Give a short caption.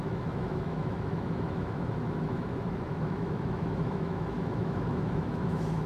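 Steady road and engine noise of a car cruising at motorway speed, heard from inside the cabin: a continuous, even rumble of tyres and engine.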